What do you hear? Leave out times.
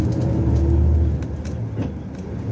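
Road vehicle in motion heard from inside, a steady low rumble of engine and tyre noise.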